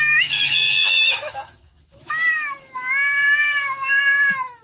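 A Persian-type cat meowing in two long, drawn-out calls. The first lasts about a second and a half and rises in pitch at its start. The second lasts about two and a half seconds and sags in pitch at the end.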